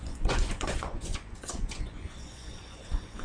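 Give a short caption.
Tarot cards being handled.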